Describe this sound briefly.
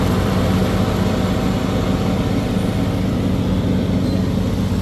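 John Deere riding lawn tractor running steadily while mowing.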